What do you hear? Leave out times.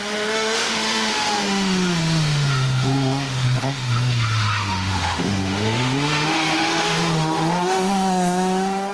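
Fiat Cinquecento rally car's small engine revving hard, its pitch climbing and dropping again and again as the driver accelerates, lifts and shifts through corners, with tyres squealing under hard cornering.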